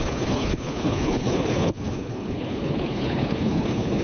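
Ocean surf breaking and washing up a sandy beach, a steady rushing hiss, with wind rumbling on the microphone.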